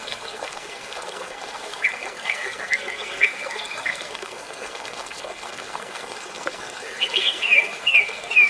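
Stream running steadily, with a bird chirping in two short runs of quick notes, the first about one and a half seconds in and the second near the end.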